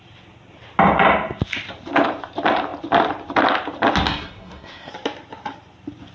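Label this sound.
peanuts in bowl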